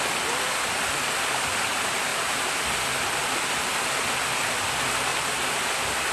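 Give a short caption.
Steady rush of water pouring and churning into a stone-walled swimming pool.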